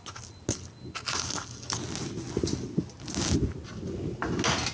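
A spoon adding ground spice to raw chicken pieces in a stainless steel bowl for a marinade: rustling and scraping with a few sharp clicks, loudest in two bursts in the second half.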